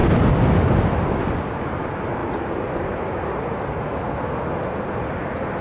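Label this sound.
turboprop airliner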